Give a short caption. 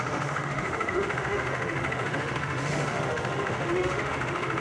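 Model train running, a steady engine-like sound with a fast, even rhythm.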